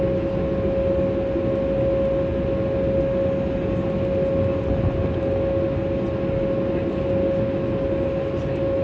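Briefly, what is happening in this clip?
Airliner cabin noise while taxiing: a steady engine whine over a low rumble.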